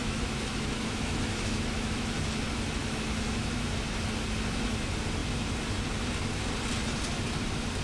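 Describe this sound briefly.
Steady engine and road noise heard from inside a moving vehicle in city traffic, with a low steady hum.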